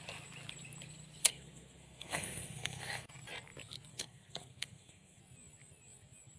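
A spinning rod and reel being handled: one sharp click about one and a half seconds in, a short swishing rustle a second later, then a few light ticks. Under it runs a steady high-pitched insect drone.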